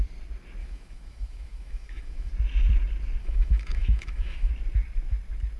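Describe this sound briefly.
A snowboard sliding over snow, with wind buffeting a helmet-mounted action camera's microphone as a low rumble.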